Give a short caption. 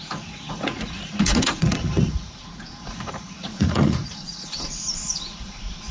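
Knocks and clatter of gear being handled in a small fishing boat.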